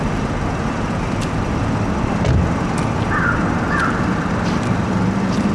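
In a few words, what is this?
car door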